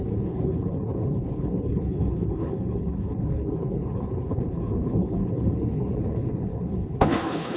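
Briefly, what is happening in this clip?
Steady low murmur of a large chamber full of people talking quietly and moving about, with a deep room rumble.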